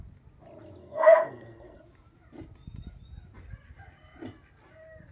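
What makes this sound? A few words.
dog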